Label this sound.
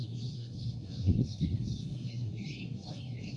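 birds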